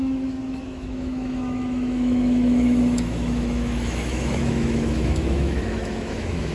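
Level crossing barrier raising, its hydraulic power pack running with a steady hum that starts just before and sags a little about three seconds in, over a low rumble.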